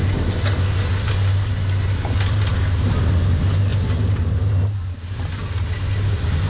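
A sportfishing boat's engines running with a steady low hum, water rushing and splashing around the stern, with a short dip in level about four and a half seconds in.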